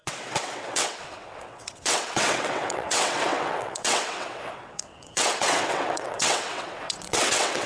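Gunfire: a string of about fifteen sharp shots at irregular intervals, each with an echoing tail, over steady background noise.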